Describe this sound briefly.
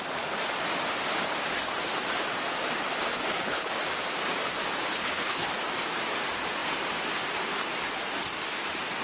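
Stream water cascading over rocks, a steady rush that slowly grows quieter.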